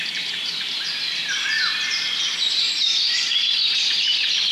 Sudeikiai, Lithuania, at Alausas lake
birds and everything at the lake